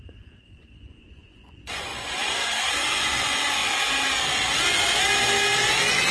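Craftsman cordless drill driving a screw through a metal hinge plate into a wooden door frame: its motor starts about one and a half seconds in and whines steadily, the pitch wavering as the screw goes in. Before it starts, crickets chirr faintly.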